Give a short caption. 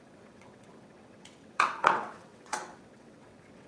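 Scattered sharp metallic clicks and taps of needle-nose pliers and a screwdriver on an electrical outlet's terminal screw, as a copper wire loop is squeezed around the screw and the screw is tightened down.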